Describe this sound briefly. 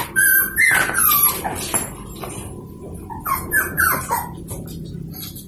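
Dogs whimpering in short, high-pitched cries, some falling in pitch.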